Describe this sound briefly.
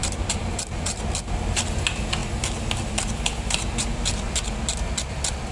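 Stick-welding arc crackling and popping irregularly at a steel pipe joint, over a steady low engine drone.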